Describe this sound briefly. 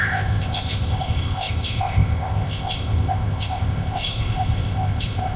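Outdoor birdsong: several birds chirping.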